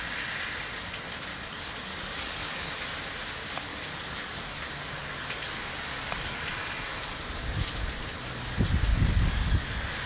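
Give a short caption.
Heavy rain falling steadily on a street, garden and paving, with scattered close drop taps.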